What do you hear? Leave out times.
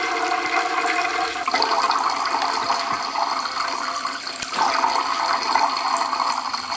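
Thin streams of water from a home-made Kelvin water dropper falling through the collectors into tin cans: a steady running-water splash that changes in tone several times.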